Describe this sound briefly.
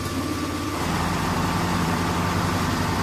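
Richpeace four-head CNC sewing machine running as it stitches quilting through fibre-filled jacket panels.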